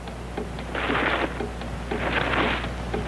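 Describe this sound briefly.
Rustling and crashing of brush and undergrowth in irregular louder surges, over a hiss that slowly grows louder: something large pushing through the trees. A steady low hum runs underneath.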